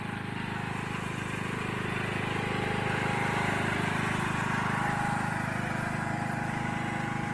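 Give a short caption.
Riding lawn mower's engine running steadily as the mower drives along.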